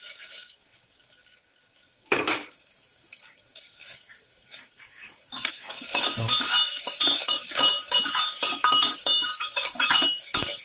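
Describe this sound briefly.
Perforated metal spatula stirring and scraping against a metal pan of sautéing onions, tomato and curry leaves.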